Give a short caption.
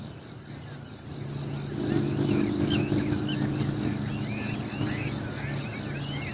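Insects trilling in a steady, fast-pulsing high tone, faint and continuous.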